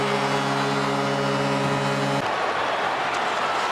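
Arena goal horn blaring as one steady tone for under three seconds, then cutting off sharply, signalling a goal, over a loud, roaring arena crowd.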